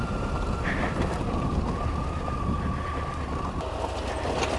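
KTM 890 Adventure R's parallel-twin engine running at low revs as the bike crawls over loose rock, with a thin steady whine that drops in pitch twice, about two seconds in and near four seconds in.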